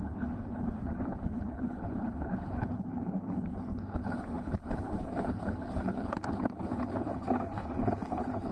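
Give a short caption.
Steady rushing of wind on the microphone mixed with tyre and drivetrain noise from a cyclocross bike ridden over a muddy course.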